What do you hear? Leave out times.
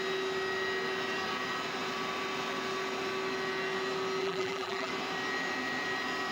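Hoover SteamVac WidePath 9-amp upright carpet cleaner running as it is pushed over carpet: a steady motor and suction drone with a constant hum.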